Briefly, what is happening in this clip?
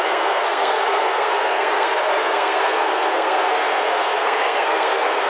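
A steady, even hiss with no words and no distinct events, unchanged throughout.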